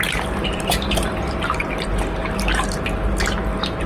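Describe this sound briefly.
Water dripping and splashing as pieces of beef are rubbed and squeezed by hand in a pot of water in a sink.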